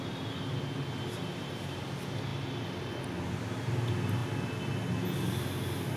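A spatula stirring and scraping shredded chicken in a frying pan, over a steady low rumble.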